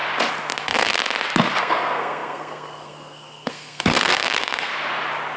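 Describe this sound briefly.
Aerial fireworks bursting.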